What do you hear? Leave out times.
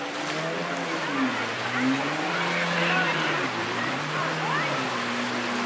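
Jet ski engine running and revving as it carves turns on the water.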